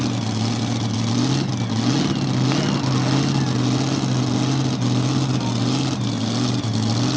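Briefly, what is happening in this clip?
Supercharged, alcohol-fuelled engine of a super modified two-wheel-drive pulling truck running at a loud, steady idle, its pitch rising and dipping slightly now and then.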